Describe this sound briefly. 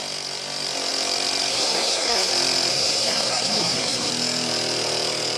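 Small engine running on 100% HHO gas (hydrogen-oxygen from electrolysis). Its speed wavers, sagging and picking up again several times.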